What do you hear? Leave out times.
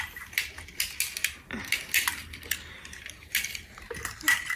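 Hard plastic toy pieces clicking and clacking irregularly as they are handled and knocked together.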